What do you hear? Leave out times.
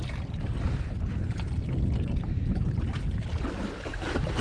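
Wind buffeting the microphone, with water sloshing around the boat's hull.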